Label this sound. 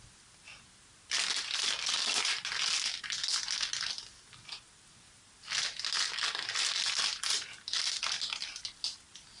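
plastic bag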